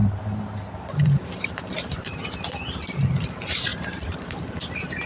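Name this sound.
fire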